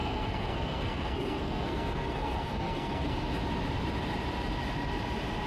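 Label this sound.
metro train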